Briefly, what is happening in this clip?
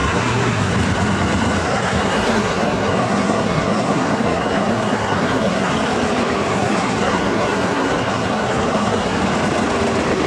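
Electric commuter train (multiple unit) running along the line, with a low rumble.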